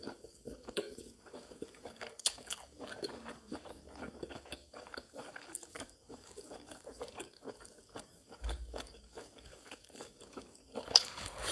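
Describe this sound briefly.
Close-miked mukbang eating: a person chewing and biting pork with rice eaten by hand, with many short wet clicks and smacks.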